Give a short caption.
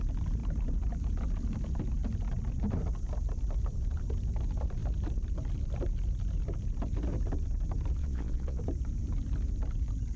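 Close-miked ASMR trigger sound.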